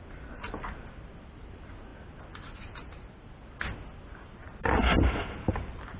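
Handling noise while working on a CNC frame: faint rubbing and small clicks, a sharp click about three and a half seconds in, and a louder brushing rustle with a couple of knocks about four and a half seconds in.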